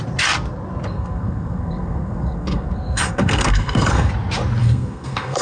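A door being opened and a person walking through it, with scattered knocks and clatters, the sharpest cluster near the end, over a low steady rumble.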